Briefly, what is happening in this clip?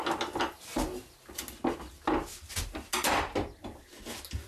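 Irregular wooden and metal knocks and clunks, about a dozen, from a cedar panel and steel bar clamps being handled on a workbench.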